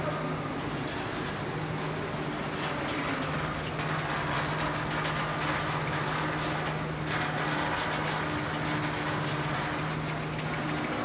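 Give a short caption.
Snack-food production line machinery running: a steady mechanical hum with a constant low drone.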